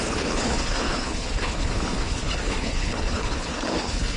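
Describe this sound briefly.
Mountain bike descending a rough downhill trail: steady wind rush and low rumble over the microphone, with tyre noise and scattered knocks and rattles from the ground.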